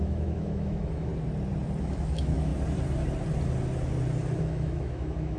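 A steady low engine hum, with a faint click about two seconds in.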